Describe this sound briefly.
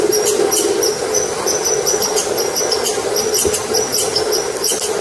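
Insects chirping: many short, high chirps and clicks at an uneven pace, over a low steady hum.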